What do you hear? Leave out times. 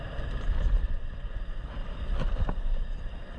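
Mountain bike descending a dirt trail at speed: wind buffeting the camera microphone over the hum of tyres on dirt, with scattered sharp knocks and rattles from the bike over bumps and roots.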